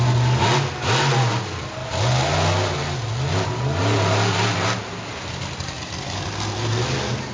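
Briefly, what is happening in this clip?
Monster truck engine revving loudly as the truck is driven, its deep note rising and falling again and again with the throttle.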